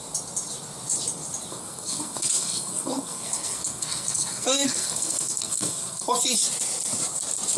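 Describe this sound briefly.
Scattered clicks, knocks and rustles as a person and a black Labrador come out of a doorway onto paving.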